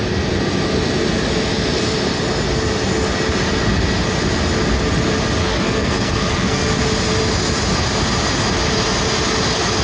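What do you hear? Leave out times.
Jet aircraft turbine noise: a steady whine over a broad rush.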